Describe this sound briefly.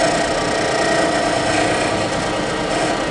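Wood lathe running with a spindle gouge cutting the spinning ambrosia maple ring blank: a steady scraping of wood being turned down over the motor's hum, dropping out briefly several times as the tool comes off the wood.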